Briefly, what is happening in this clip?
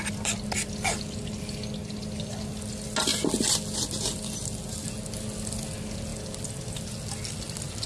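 Food sizzling steadily in hot oil in a wok while it is stir-fried, with a few sharp metal clinks from the spatula against the pan.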